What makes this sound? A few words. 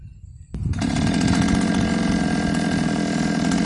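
chainsaw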